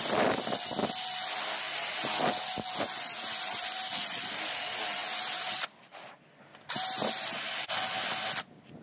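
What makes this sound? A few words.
drill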